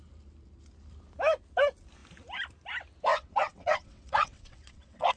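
Podenco Orito hunting dog barking in short, high yelps, about nine barks starting one and a half seconds in, some in quick runs.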